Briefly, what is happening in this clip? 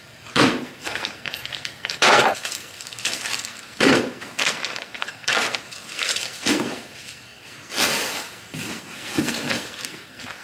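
Packaged parts being handled and set down on a concrete floor: plastic bags crinkling and a cardboard box and other items knocking down, a string of separate clatters and rustles.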